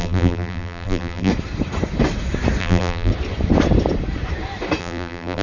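Kerala Sampark Kranti Express passenger train running at speed, heard from an open coach door: a steady low rumble with irregular wheel knocks and clatter from the rails.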